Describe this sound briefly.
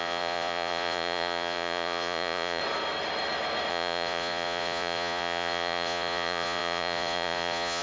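Locomotive running as it moves slowly past along the platform: a loud, steady mechanical sound with several high, steady whining tones over it.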